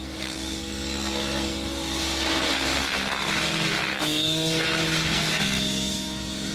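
Radio-controlled Align T-Rex 700L helicopter in flight: a steady whine from its rotor and motor, with a louder rushing swell of blade noise between about two and a half and four seconds in, after which the whine settles slightly lower.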